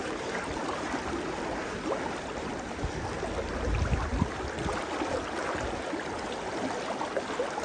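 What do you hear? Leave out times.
Fast-flowing river current rushing steadily, an even wash of water noise.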